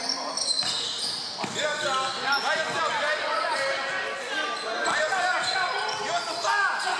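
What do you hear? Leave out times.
Basketball being dribbled and bounced on a hardwood gym floor during a game, with players' indistinct shouts and calls.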